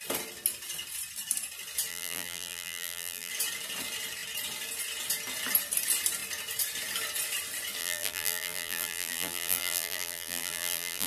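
Bicycle chain running over the rear cassette and a Shimano RD-M7000 rear derailleur as the crank is turned by hand, a steady metallic clatter with many small clicks while gears are shifted. The derailleur's limit range is not yet set, so the chain will not reach every cog.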